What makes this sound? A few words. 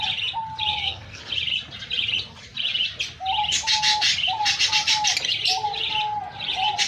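lovebird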